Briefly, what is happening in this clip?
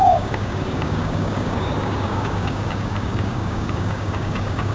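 A dove cooing.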